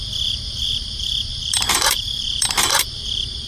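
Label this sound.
shovel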